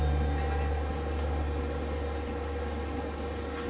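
Low, steady hum of a tram running, heard from inside the car; it is loudest at the start and eases off gradually.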